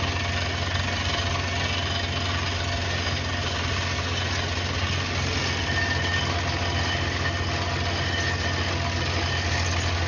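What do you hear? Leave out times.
Well-drilling rig's diesel engine running steadily with a deep hum.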